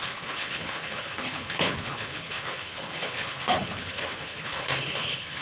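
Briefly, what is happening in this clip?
Wooden spatula stirring cabbage and noodles in a stainless-steel pot of simmering chicken soup, with a steady hiss from the hot broth and three sharp knocks of the spatula against the pot.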